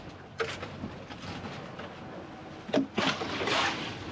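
Boat engine running steadily underneath, with sharp knocks about half a second in and near three seconds, the second followed by a short rush of noise lasting about a second.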